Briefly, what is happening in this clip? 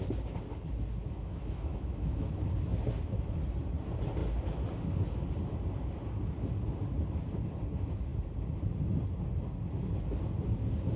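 ICF passenger coach of an Indian express train running on the track in a ghat section, heard from the coach window: a steady heavy rolling rumble of wheels on rail.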